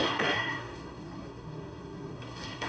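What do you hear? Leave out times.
Dishes clinking and clattering as they are taken from a kitchen cabinet.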